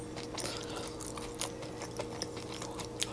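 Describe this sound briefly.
A person chewing a mouthful of fried, cornmeal-battered onion ring close to the microphone.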